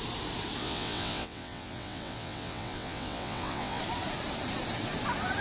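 Steady rushing of a waterfall and its stream, dipping briefly about one and a half seconds in, then carrying on. Faint distant voices call out a couple of times in the second half.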